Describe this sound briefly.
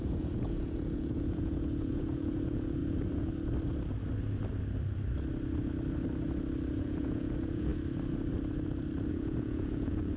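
Yamaha Serow 250's air-cooled single-cylinder engine breathing through an FMF PowerCore 4 aftermarket exhaust, pulling steadily while the bike is ridden at road speed.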